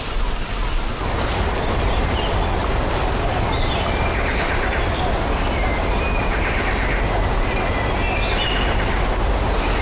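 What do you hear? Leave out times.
Tropical forest ambience.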